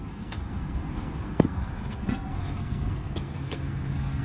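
A van's engine running as it drives up close, its steady hum growing gradually louder, with a few light knocks.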